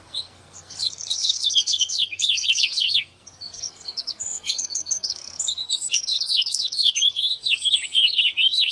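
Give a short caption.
A songbird singing long phrases of fast, high twittering notes, in about five bouts broken by short pauses.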